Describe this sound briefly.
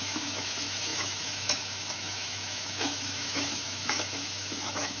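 Onion-tomato masala with ground spices frying in oil in a metal kadai, a steady sizzle as a metal spoon stirs and scrapes it round the pan. A few sharp clicks of the spoon against the pan.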